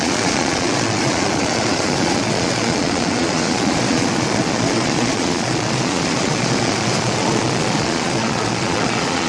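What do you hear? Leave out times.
Industrial wood chipper line and a wheel loader's diesel engine running together as a loud, steady machine din with a low hum underneath, while scrap wood is fed to the chipper.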